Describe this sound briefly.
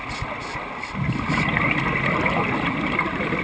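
Underwater sound of a scuba diver breathing through a regulator.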